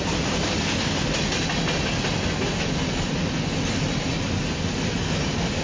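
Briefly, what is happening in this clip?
Empty covered grain hopper cars of a freight train rolling past, wheels clattering over the rail joints with a few sharp clacks.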